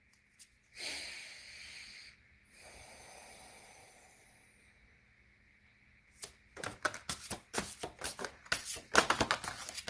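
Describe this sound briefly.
Tarot and oracle cards being shuffled and handled.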